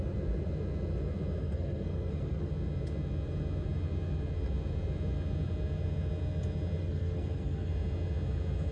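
Cabin noise of an Embraer 195 airliner, heard inside the cabin: a steady low rumble from its GE CF34 jet engines and airflow, with faint steady whining tones above it.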